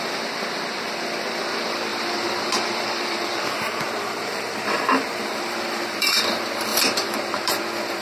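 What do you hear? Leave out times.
Scattered metallic clinks and clanks from a hand-operated pipe bender being worked: the tube and the bender's steel lever and clamp knocking against its parts.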